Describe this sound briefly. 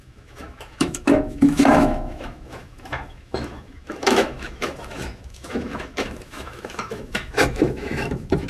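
Irregular wooden knocks, creaks and scrapes of uneven loudness.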